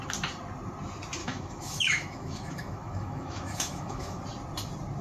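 Pet budgerigars chirping in short, sharp, scattered notes, with one louder call that falls steeply in pitch a little before halfway and another sharp chirp later on.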